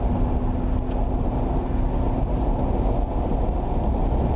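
Rally car at speed heard from inside the cabin: a loud, steady drone of engine and tyre-on-tarmac noise, with a held engine note over the first couple of seconds.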